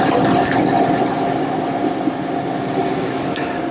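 Optical comparator's work stage being traversed to bring the crosshairs onto the part's edge: a steady mechanical rumble with a hum, loudest at first and fading over a few seconds, with a few light clicks.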